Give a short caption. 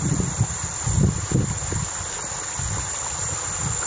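Outdoor ambience of a shallow stream running over stones, with wind buffeting the microphone in irregular low gusts and a steady high-pitched hiss.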